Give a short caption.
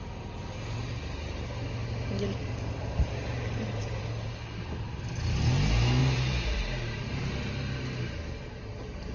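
Honda City sedan's engine running at low speed as the car creeps past close by.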